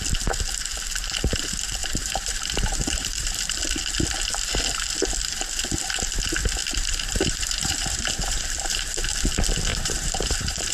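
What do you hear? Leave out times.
Underwater sound on a diver's camera: a steady muffled hiss with a dense crackle of small clicks.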